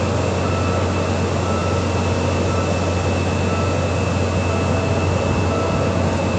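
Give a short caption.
Diesel train engines running with a steady low drone.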